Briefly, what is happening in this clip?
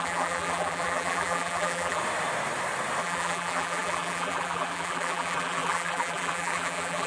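Boeing 737-800's CFM56 jet engines running at idle: a steady high whine over a constant rushing noise as the airliner is towed by a pushback tug.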